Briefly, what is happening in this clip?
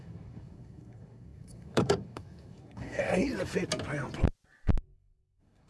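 A catfish being handled in a boat while it is netted and unhooked: a series of sharp knocks and clunks on the hull and net.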